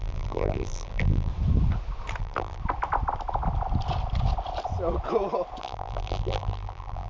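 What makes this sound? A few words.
ice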